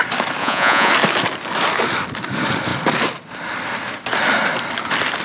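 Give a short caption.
Rummaging through trash in a metal dumpster: rustling and crinkling of plastic bags and cardboard boxes being handled, with scattered sharp knocks.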